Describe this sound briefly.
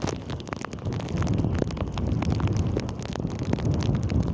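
Heavy rain falling, with drops striking near the microphone as a dense patter of fine clicks, and gusts rumbling on the microphone now and then.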